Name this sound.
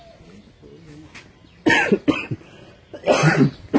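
cough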